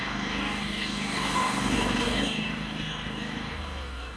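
EZ Boardwalk 40 portable band sawmill running, its engine driving the band blade through a large log. About two and a half seconds in, the cutting noise eases as the blade comes out of the end of the log, and the engine runs on.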